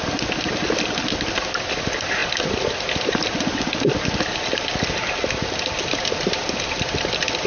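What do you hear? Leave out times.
Underwater ambient noise picked up by a submerged camera.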